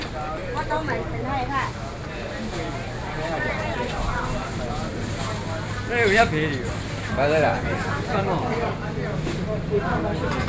Ln., Sec., Jinshan S. Rd., Zhongzheng Dist., Taipei City - Traditional markets
Taipei City, Taiwan, 3 November 2012, ~08:00